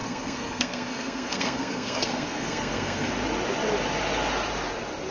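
Tapioca slices deep-frying in a large wok of hot oil: a steady sizzle, with the metal skimmer clanking against the wok, once sharply near the end.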